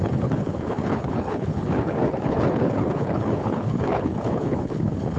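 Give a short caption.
Wind rushing over the microphone of a phone held out on a moving motorcycle, a loud steady rush with vehicle and road noise beneath it.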